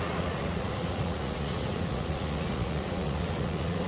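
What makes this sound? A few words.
industrial machine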